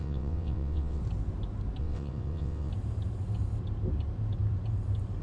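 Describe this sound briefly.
BMW 740d's V8 turbodiesel running steadily at low speed, heard from inside the cabin as a low rumble.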